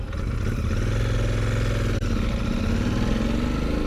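Royal Enfield Interceptor 650's parallel-twin engine running under way, heard from the sidecar right next to the engine, with a brief break about halfway through and then the engine note rising as it pulls.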